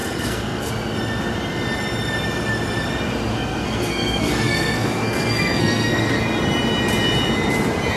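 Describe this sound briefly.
Electric commuter train on the JR Keiyo Line pulling into a station platform, its wheels and brakes squealing in high tones as it slows over a steady rumble that grows louder.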